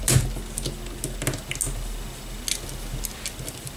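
Small clicks and light ticks of a hex driver and plastic parts as a step screw is turned into the top mount of a shock absorber on a plastic RC model chassis, with one sharper click about a quarter second in.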